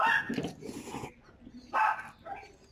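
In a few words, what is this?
dog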